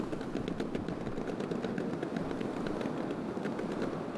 Akti Miaouli, Chania, Greece - flaping in the wind
cloth screen flapping in the strong wind (sony d50)